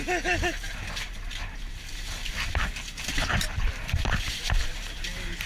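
Iced fish being pulled by hand from a fishing boat's hold, with ice crunching and several sharp knocks of fish and ice: one about two and a half seconds in, then a quick pair and a last one near the end. A brief run of four short squeaks comes near the start.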